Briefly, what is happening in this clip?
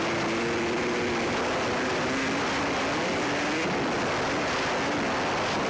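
Suzuki RM125's single-cylinder two-stroke engine revving while riding.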